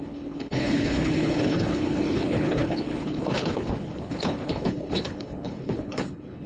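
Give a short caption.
Jeep Wrangler towing a small trailer over gravel: a steady low engine hum with sharp knocks and clicks of tyres on stones and the trailer rattling.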